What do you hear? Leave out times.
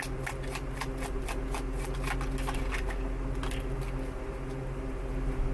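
A tarot deck being shuffled in the hands.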